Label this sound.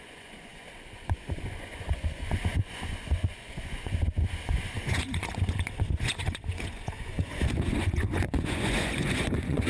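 whitewater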